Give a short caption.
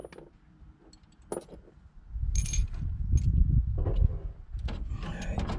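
Metal hand tools clinking and clattering in short irregular clicks, as a socket is picked out for a ratchet.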